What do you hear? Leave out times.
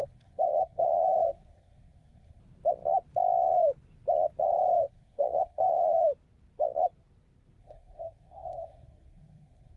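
Spotted dove cooing over and over in runs of short coos: a trained decoy bird calling.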